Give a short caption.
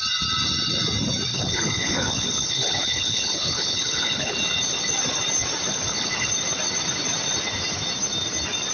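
Corded angle grinder with its disc running against the edge of a stone panel.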